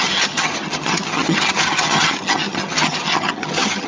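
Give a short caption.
Handling noise: irregular rubbing and scraping with many light knocks and clicks as a metal kebab rotisserie frame with its skewers is moved about over a styrofoam-lined cardboard box.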